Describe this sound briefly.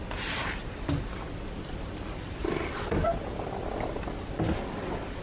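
Handling of a Filofax personal-size croc leather ring planner: a series of short knocks and clicks as it is turned, opened and handled on the table and its metal rings are touched.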